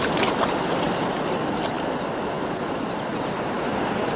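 Steady rush of water from surf and a stream, an even hiss with no pitch to it. A few faint brief sounds stand out in the first second.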